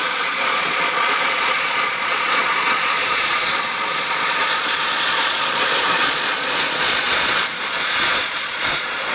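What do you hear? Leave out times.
Air plasma cutter cutting sheet steel.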